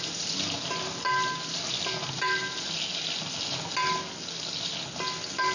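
Onion, ginger and fish sautéing in a pan, sizzling steadily while a metal spoon stirs them. The spoon clinks against the pan about once a second, and each strike rings briefly.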